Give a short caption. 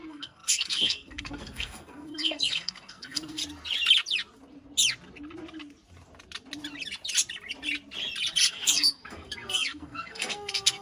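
Budgerigars chattering: rapid high chirps and warbles, with a low call repeating steadily underneath and brief flutters of wings.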